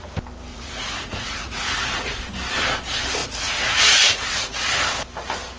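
Cloth rag rubbing wood stain over a painted wooden cabinet door in repeated scrubbing strokes, the loudest and harshest stroke about three and a half seconds in.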